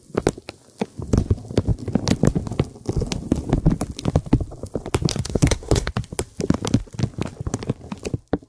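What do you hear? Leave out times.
Thin, stiff vinyl film crinkling as it is handled.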